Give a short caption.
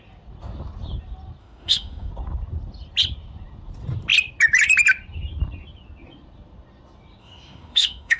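White-eared bulbul singing.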